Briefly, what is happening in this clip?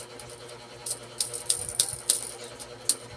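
Rubber mallet tapping the copper windings of an alternator stator down into the core slots.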